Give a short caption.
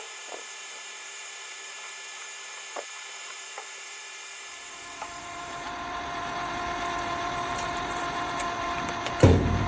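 Metal lathe turning a copper hammer insert: a steady machine whine made of several even tones.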